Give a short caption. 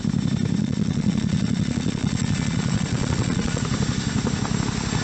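CH-47 Chinook tandem-rotor helicopter flying close by.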